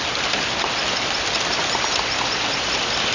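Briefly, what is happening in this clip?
Light rain falling on the lagoon's water surface, a faint, steady hiss.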